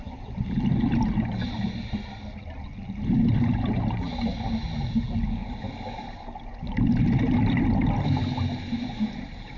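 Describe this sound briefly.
Underwater breathing through a scuba regulator: a hissing inhale.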